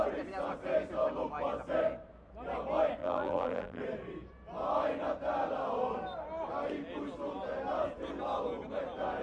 Raatin stadion, Oulu, Finland - AC Oulu supporters singing and chanting
Supporters of football team AC Oulu singing and chanting during the first division match between AC Oulu and Jaro. Zoom H5, default X/Y module.